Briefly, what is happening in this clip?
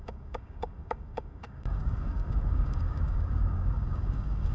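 Knife chopping on a cutting board.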